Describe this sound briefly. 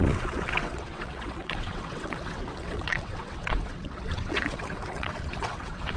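Wind buffeting the microphone, with a steady rush and a few low gusty rumbles, along with scattered short clicks and knocks.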